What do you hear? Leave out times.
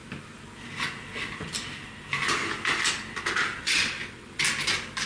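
Small plastic clicks, scrapes and knocks from the casing of a portable DCC player being worked apart with a small screwdriver, in scattered bursts.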